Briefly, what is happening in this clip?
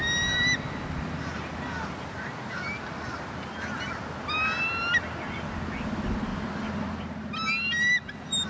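Birds of prey (bald eagle and osprey) calling: about a dozen bursts of short, high, piping chirps, some notes sliding upward, over a steady low rumble.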